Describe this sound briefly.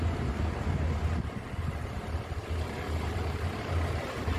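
A fire engine's diesel engine running at low revs as the truck creeps past at walking pace, a steady low rumble that swells and dips.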